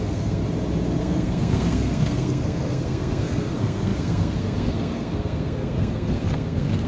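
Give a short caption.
Motorhome's engine and road noise heard from inside the cab while driving: a steady low drone with a few engine tones.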